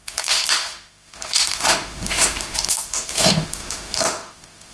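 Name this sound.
slime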